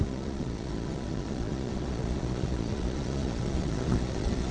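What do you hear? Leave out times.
Diesel shunting locomotive's engine running.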